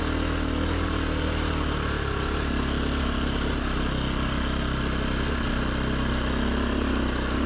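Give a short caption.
Dirt bike engine running steadily on a trail ride, its pitch rising and falling with the throttle.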